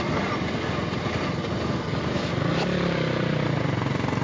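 Dirt bike engine running as the bike pulls away, heard over loud, steady engine noise close by.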